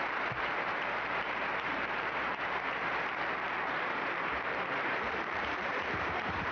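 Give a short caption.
A large audience clapping steadily, with sustained applause that does not let up.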